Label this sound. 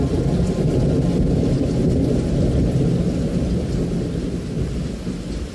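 thunderstorm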